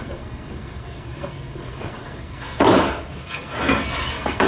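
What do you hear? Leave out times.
Scattered clicks, knocks and clunks of plastic under-hood parts being unclipped and handled as the V6 engine cover and intake pieces come off.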